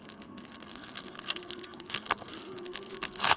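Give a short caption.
Foil wrapper of a 2007 Upper Deck Elements baseball card pack crinkling and tearing as it is ripped open by hand.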